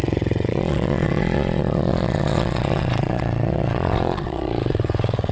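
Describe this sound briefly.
Yamaha YZ250F four-stroke dirt bike engine.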